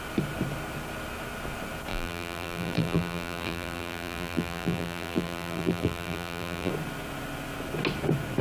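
Scattered knocks and clicks over a steady background hum, with the loudest pair close together about eight seconds in.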